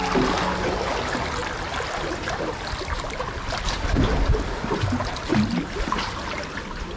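Sea water lapping and sloshing against the rocks of a jetty, a steady wash of noise, with a couple of short low bumps about four and five seconds in.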